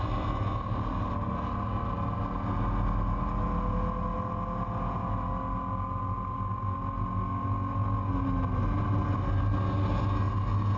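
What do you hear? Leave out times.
Race car engine heard from inside the open, stripped cockpit, running hard on track under sustained load.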